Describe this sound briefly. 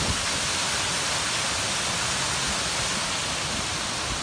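Steady hiss of fast-flowing floodwater and rain.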